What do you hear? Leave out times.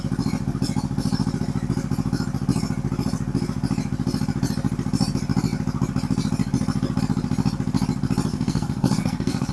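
Small engine running steadily at an even speed, with a fast regular beat.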